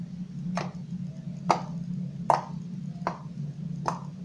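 Fluffy slime being poked with a finger, giving six sharp pops roughly once a second over a steady low hum.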